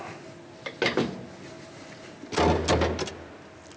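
A hinged safety guard on a W+D 410 envelope converting machine being closed: a light knock about a second in, then a louder thud with a few clicks about two and a half seconds in as the cover shuts.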